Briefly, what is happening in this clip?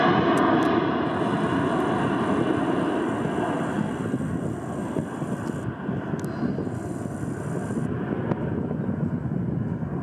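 Twin jet engines of an Air Berlin Boeing 737 at takeoff power during the takeoff roll and lift-off.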